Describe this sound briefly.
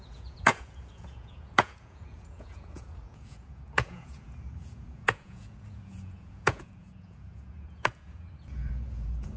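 Cordless power driver driving screws into wooden batter boards in several short runs.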